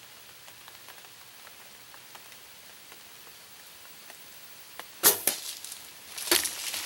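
A bow shot about four and a half seconds in: a sharp crack with a short clatter, then a second loud knock about a second later as the bow strikes the camera tripod, followed by rustling and knocks of movement inside the ground blind. Before the shot there is only a steady faint hiss of light rain.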